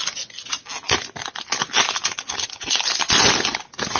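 A foil trading-card booster pack being torn open by hand, crinkling and crackling with many small sharp ticks, loudest about three seconds in.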